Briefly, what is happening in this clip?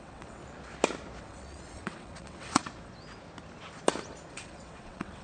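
Tennis rally.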